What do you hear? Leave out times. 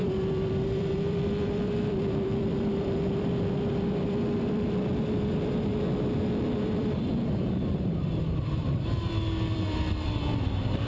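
Shortcar racing car's engine heard from the cockpit, running hard at high revs.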